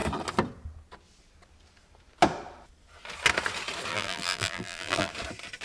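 Refrigerator door being opened and food handled inside: light clicks and knocks, one sharp knock about two seconds in, then rustling and clatter as a foam egg carton is slid off a shelf.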